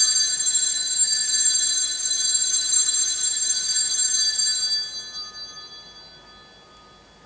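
Altar bells shaken for about five seconds at the elevation of the chalice after the consecration, then ringing away over the next two seconds.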